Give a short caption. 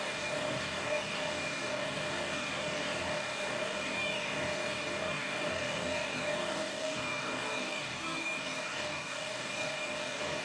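Metal lathe running steadily with a constant motor hum while a boring tool cuts the inside of a tube.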